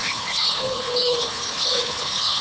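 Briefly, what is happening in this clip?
Many small birds chirping and twittering continuously in quick high notes.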